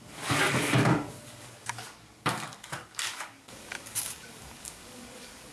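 Metal baking tray sliding out along an oven rack with a scraping rattle, followed by a few sharp clacks as the trays are handled.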